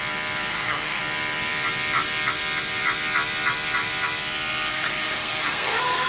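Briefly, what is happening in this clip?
Corded electric pet clippers running with a steady hum, shaving through a long-haired cat's heavily matted coat, with light irregular ticks.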